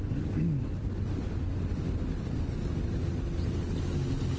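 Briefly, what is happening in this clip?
Yamaha FZ1 inline-four motorcycle cruising at steady speed: the engine hums evenly under steady wind noise on the helmet-mounted microphone.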